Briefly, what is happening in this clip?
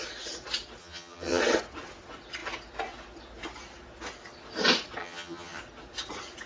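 Close-up eating sounds: noodles slurped from cold soy-milk broth and chewed, with small clicks of chopsticks against the bowls.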